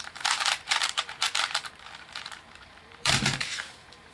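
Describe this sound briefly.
Black cube4you DIY 3x3x3 Rubik's cube being turned fast: rapid runs of plastic clicking and clacking as its layers are twisted, in bursts with short pauses.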